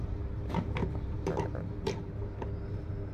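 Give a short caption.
Steady low mechanical hum.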